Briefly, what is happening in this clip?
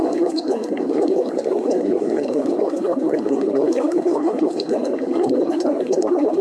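Air bubbles rising steadily through water in a tall clear bubble tube, a continuous dense bubbling and gurgling.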